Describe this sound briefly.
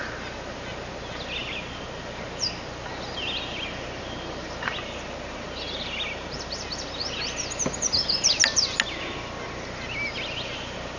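Wild songbirds chirping and calling in short, scattered phrases. A handful of sharp clicks cut through.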